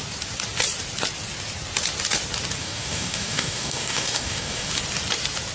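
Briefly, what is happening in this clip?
Firewood burning in a fireplace, crackling and popping: sharp snaps at irregular intervals, sometimes several in quick succession, over a low steady rumble of the flames.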